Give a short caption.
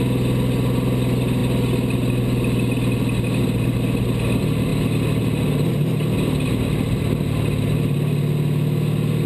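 A street stock race car's engine heard from inside the car, running slowly at part throttle.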